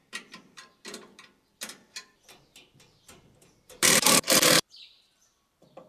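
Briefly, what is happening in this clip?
Ratchet spanner clicking in three short, loud bursts of rapid strokes, with lighter clicks and taps between, as loose drive chains on a combine harvester are tightened at their tensioners.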